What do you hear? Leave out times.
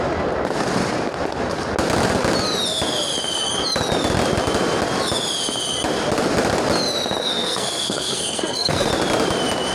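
Fireworks going off close by, with a dense, continuous crackle of exploding sparks.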